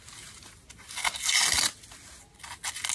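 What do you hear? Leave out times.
Dry, papery outer scales of a double amaryllis bulb being peeled and torn off by hand: irregular crackling, rustling tears that come and go.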